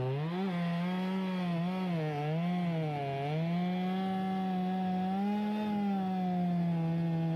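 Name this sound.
chainsaw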